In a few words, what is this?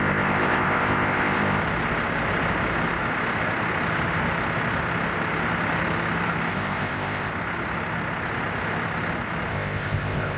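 engine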